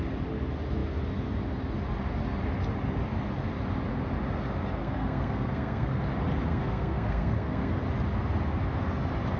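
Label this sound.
engine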